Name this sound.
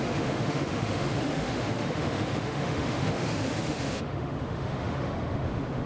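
factory machinery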